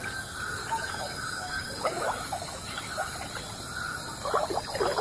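Water sloshing and splashing around legs as people wade through a shallow river, in a few irregular bursts that come thickest near the end. A steady high chorus of insects such as crickets runs underneath.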